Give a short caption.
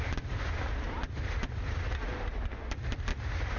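Festival fireworks display: a dozen or so sharp, loud bangs at uneven intervals over a continuous low rumble.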